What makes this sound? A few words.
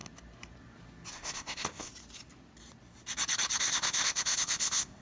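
nail file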